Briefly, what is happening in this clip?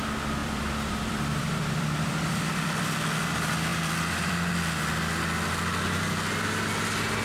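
Heavy farm machinery at work: a Claas Jaguar forage harvester chopping maize with tractors alongside, giving a loud, steady engine drone.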